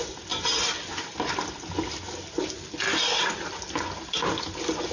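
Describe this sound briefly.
Diced onion sizzling in oil in a nonstick pot, just added, while a wooden spoon stirs and scrapes it around the pot in irregular strokes.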